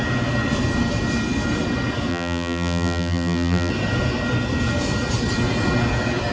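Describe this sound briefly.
Double-stack intermodal freight train rolling steadily past a grade crossing: a continuous rumble of steel wheels on the rails, with a few thin, steady high tones held over it.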